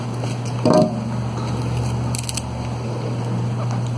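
Scissors snipping nylon beading thread: one sharp snip about a second in, then a few light clicks a little after the middle.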